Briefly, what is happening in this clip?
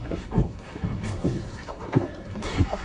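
Wind on the microphone and water noise around a small fishing boat, with scattered irregular knocks of gear being handled.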